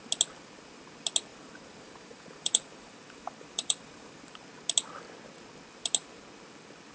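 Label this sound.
computer mouse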